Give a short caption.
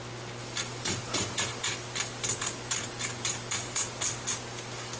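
Light metal clicking from a nut being spun by hand onto a long bolt carrying washers and a spring.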